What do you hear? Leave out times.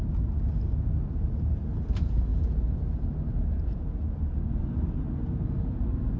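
Volvo B11RT coach's rear-mounted six-cylinder diesel engine and road noise heard from inside the passenger cabin on the move: a steady low rumble.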